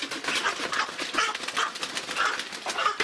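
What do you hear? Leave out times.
Chicken squawking in distress and beating its wings rapidly as it is caught and held upside down by its legs.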